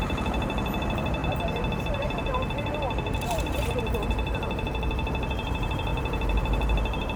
Sint-Jans-Molenbeek, Belgium - Brussels traffic light bleeps
One of the most noticeable sound of Brussels are the traffic light bleeps, which play fast when you can cross and slow when you cannot. There loudness responds to noise. A loud sound increases the volume, which reduces again when it is quieter.
Molenbeek-Saint-Jean, Belgium, 15 February 2016, ~10:00